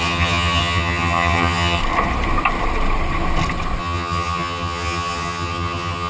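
Steady running noise of a moving fishing boat: its engine and water rushing along the hull, with a faint steady whine. A single sharp click about two and a half seconds in.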